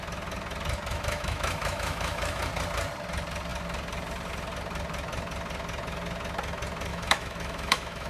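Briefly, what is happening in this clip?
Tractor engine running steadily, powering the hydraulics of a forestry crane.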